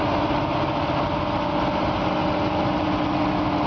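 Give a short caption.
Heavy tractor engine running.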